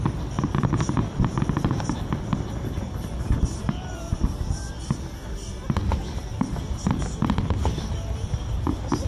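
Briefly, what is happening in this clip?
Aerial fireworks display: a dense, unbroken run of shell bursts and crackling, many sharp bangs packed close together.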